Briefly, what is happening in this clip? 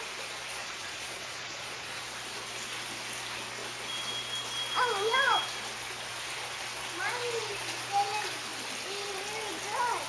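Indoor children's play-area ambience.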